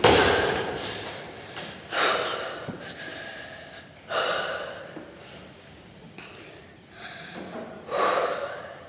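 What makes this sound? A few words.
footsteps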